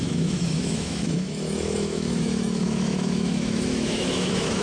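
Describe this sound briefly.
Motor vehicle engines and road traffic running continuously, the engine note swelling and fading as vehicles pass or change speed.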